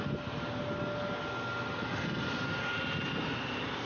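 Airbus A321neo jet engines running at taxi power: a steady rumble with a faint high whine whose tone shifts partway through.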